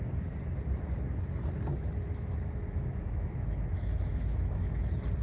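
A steady low rumble of wind on the microphone. About four seconds in, a faint splashing starts as water is poured from a plastic jug onto a stone headstone.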